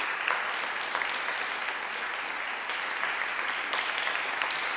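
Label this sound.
audience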